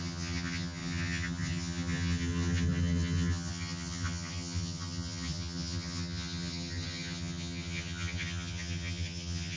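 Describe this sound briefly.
Breeze rushing steadily through the trees and over the microphone.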